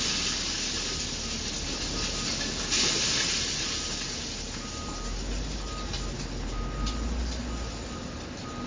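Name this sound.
reversing alarm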